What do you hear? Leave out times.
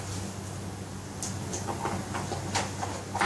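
A dog moving about in and out of a wire crate on a plastic tray, making scattered clicks, scrapes and rustles.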